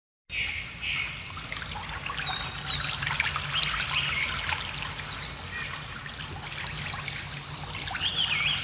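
After about a second of silence, a trickling stream of water starts with small birds chirping over it, and a steady low hum runs underneath.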